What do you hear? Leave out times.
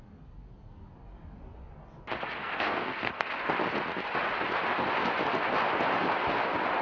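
Low rolling rumble of weapon impacts dying away.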